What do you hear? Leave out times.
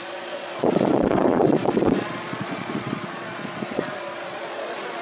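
Quadcopter drone flying overhead: the steady, pitched buzz of its four propellers, broken by about seven irregular loud rushing bursts on the microphone.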